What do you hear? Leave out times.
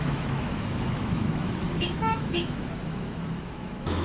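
Road traffic noise: vehicles running past with a steady rumble, and faint voices of people at the roadside.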